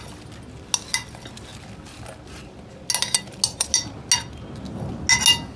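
Metal spoon and glass bowls clinking as diced apple is scooped and tipped from one glass bowl into another. There are two clinks about a second in, a quick run of clinks between three and four and a half seconds, and a louder pair a little after five seconds.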